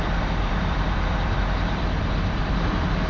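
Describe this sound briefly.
Semi truck cruising at highway speed, heard from inside the cab: a steady low engine drone with road and tyre noise.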